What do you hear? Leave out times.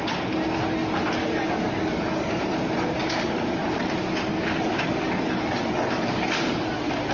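JCB backhoe loader's diesel engine running steadily under load while its bucket digs into broken road asphalt, with scattered scrapes and knocks of the bucket against rubble.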